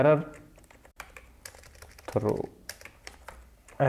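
Keystrokes on a computer keyboard: a few separate key clicks spread out as a short word of code is typed.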